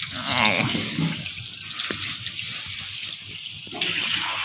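Water running from a wall tap into a tiled ablution trough, a steady hiss that gets louder and brighter about four seconds in.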